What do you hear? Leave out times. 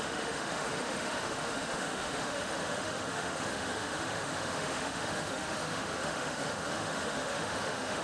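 Boeing 787 Dreamliner's jet engines running at low taxi power.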